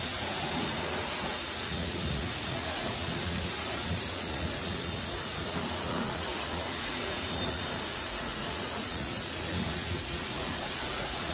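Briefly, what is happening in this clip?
Pressure washer jet spraying steadily onto an alloy wheel, a continuous hiss of water, rinsing off acid wheel cleaner and loosened brake dust.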